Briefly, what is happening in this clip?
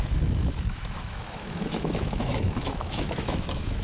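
Heavy wind rumble on the camera's microphone while an e-bike rides down a rocky mountain trail, with rattles and knocks from the bike jolting over stones.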